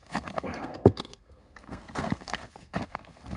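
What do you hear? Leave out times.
Irregular rustling and crinkling at close range, with a few sharp clicks and knocks: hands handling things at a camp meal.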